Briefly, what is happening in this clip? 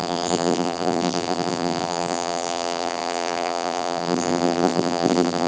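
Outdoor ambience.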